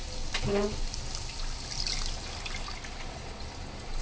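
Evaporated milk pouring into a hot frying pan of sautéed chicken and onions, a soft trickle of liquid.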